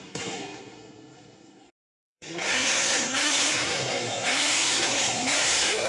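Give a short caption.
A car rolling through a parking lot, with a few knocks. After a cut, a lowered Toyota 86-type sports coupe's flat-four engine is revved hard as it pulls away, very loud, its pitch rising and falling several times.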